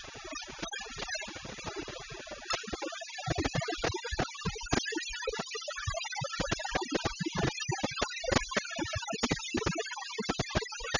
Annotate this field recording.
India, Mumbai, Mahalaxmi Dhobi Ghat, Spin dryer, outdoor laundry